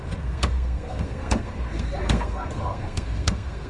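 Large knife chopping into a young green coconut on a wooden chopping block: about six sharp strikes at uneven intervals as the top is cut open, over a low hum of crowd chatter.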